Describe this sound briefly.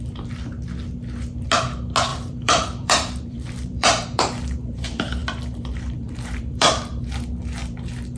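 Metal fork stirring chicken salad in a mixing bowl.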